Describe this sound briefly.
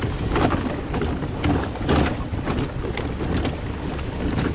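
Strong wind buffeting the microphone.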